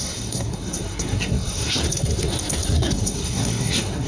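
Leashed dogs moving about: quiet jingling of metal leash clips with scattered soft knocks and rustles.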